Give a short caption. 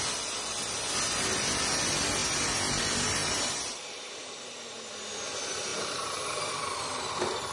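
Maktec abrasive cut-off saw grinding through a round steel pipe: a loud, steady grinding of the abrasive disc in the metal.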